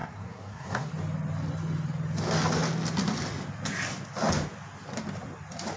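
Hands handling an old portable radio, giving a few short rubbing and scraping noises, over a steady low hum.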